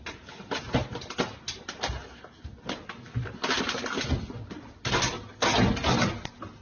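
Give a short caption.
A cat's claws scrabbling and knocking on a microwave and kitchen cabinet, with rustling as it pulls a green plastic package out of the cabinet.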